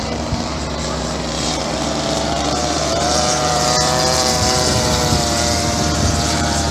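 Radio-controlled model biplane engines droning overhead as a pair of planes fly by. The sound is steady, with a higher engine note rising and falling slightly about halfway through.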